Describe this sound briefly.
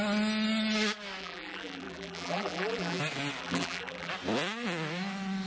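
Dirt bike engines revving hard on a motocross track, the pitch climbing and falling again and again with the throttle.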